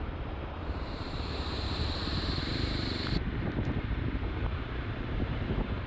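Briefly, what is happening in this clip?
Motorcycle riding noise on a helmet-mounted camera.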